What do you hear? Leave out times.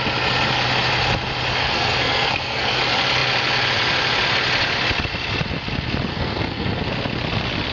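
A semi truck's Cummins ISX15 14.9-litre six-cylinder diesel engine idling steadily.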